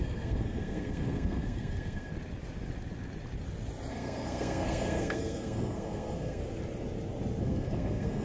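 Steady low rumble of wind buffeting the microphone and road noise while a mountain bike is ridden, with one sharp click about five and a half seconds in.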